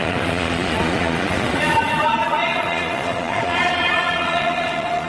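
Curling stone sliding down the pebbled ice while two sweepers brush hard in front of it. From about one and a half seconds in, a steady, pitched tone with several overtones sounds over the scrubbing.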